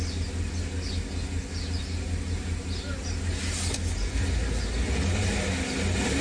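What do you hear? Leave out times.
A 2019 GMC Yukon's V8 engine running steadily.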